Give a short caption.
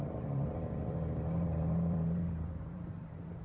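Cummins M11 inline-six diesel of an International 9200 truck running under load, heard from inside the cab.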